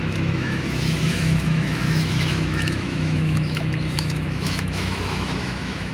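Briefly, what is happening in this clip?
Dry white cement crumbled and squeezed by hand in a plastic tub of water.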